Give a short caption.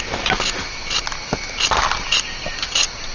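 Large knife chopping charred small animals on a wooden block under a banana leaf.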